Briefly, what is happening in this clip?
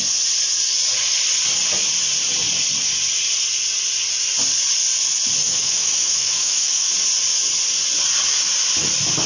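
Raw chicken pieces sizzling as they go into hot ghee with fried onion and spices.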